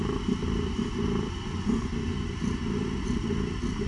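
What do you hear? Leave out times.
Mother cat purring steadily as she nurses her kittens: a continuous low, fluttering rumble.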